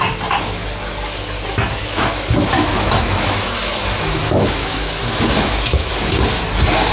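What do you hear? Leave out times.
A plastic spatula stirs split lentils in melted butter in a stainless steel pot, scraping and knocking irregularly against the pot, while the butter sizzles.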